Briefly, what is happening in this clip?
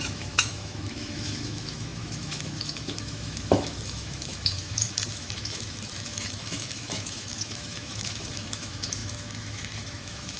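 Shallots frying in hot oil in an aluminium wok, with a steady sizzle.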